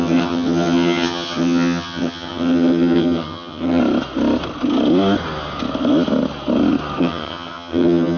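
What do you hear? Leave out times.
KTM 150 XC-W two-stroke single-cylinder dirt bike engine being ridden on and off the throttle.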